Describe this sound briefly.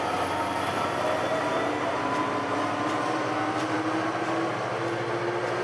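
NJ Transit PL42AC diesel-electric locomotive pulling its passenger train away, the engine and drive whine rising steadily in pitch as it accelerates, with rail noise.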